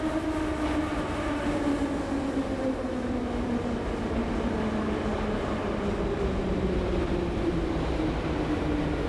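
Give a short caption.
Moscow Metro trains. First a train pulls out, its electric traction motors whining up in pitch as it gathers speed.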